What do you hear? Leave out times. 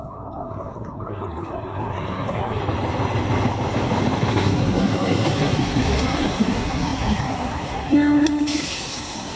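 Indian Railways locomotive-hauled train approaching and passing at speed.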